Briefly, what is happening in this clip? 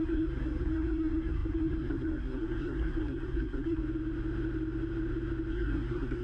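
A light single-engine propeller plane's engine and propeller droning steadily in flight, heard from a camera mounted outside the aircraft.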